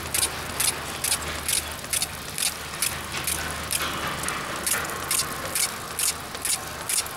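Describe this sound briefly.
Doppelmayr quad chairlift's grip rolling through the sheaves of a line tower.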